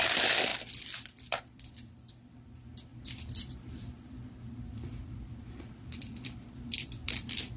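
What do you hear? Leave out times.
Polished tumbled stones clicking and clattering together as they are handled, in scattered bursts.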